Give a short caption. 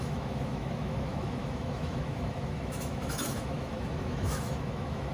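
Pot of pasta water at a steady boil, a constant low bubbling noise.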